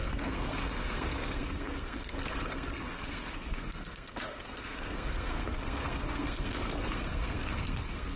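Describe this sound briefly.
Wind rushing over the camera microphone and tyres rolling on a dirt trail while a full-suspension mountain bike is ridden.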